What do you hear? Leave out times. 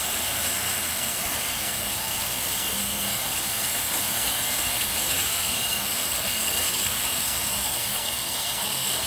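Large sawmill band saw running steadily, its blade ripping lengthwise through a thick hardwood plank with a loud, even hiss.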